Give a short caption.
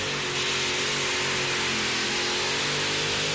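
Two-wheel-drive pulling truck's engine run hard at full throttle while it pulls the weight sled. The sound is very loud and sustained.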